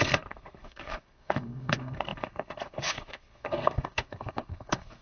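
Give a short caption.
Cardboard collectible box being handled and opened by hand: an irregular run of scrapes, rubs and light knocks as its flaps and contents are worked loose.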